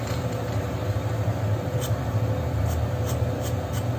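Hard H-grade graphite pencil drawing short strokes on paper, a few faint scratches, over a low steady hum.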